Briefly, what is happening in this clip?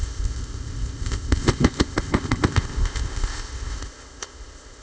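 Low rumbling handling noise as a cord is tied off and a tarp is worked by hand.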